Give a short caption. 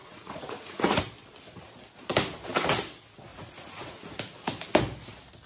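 Metallic foil gift wrapping paper being crinkled and torn off boxes, an irregular rustling broken by several sharper rips.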